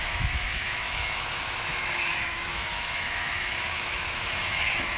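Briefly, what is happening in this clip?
Electric horse clippers running with a steady buzz while trimming the hair around a horse's ears.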